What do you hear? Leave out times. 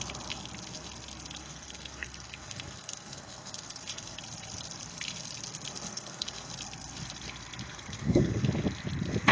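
Water running steadily from a hose and splashing onto pavement.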